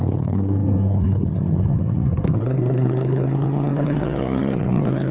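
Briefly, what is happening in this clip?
Harley-Davidson Street Bob's V-twin running through open drag pipes while riding, a deep, loud, uneven exhaust note.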